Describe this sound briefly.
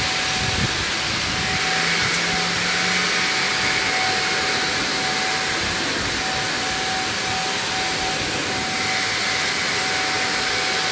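Steady background hum and hiss with a thin, steady high whine; no distinct events.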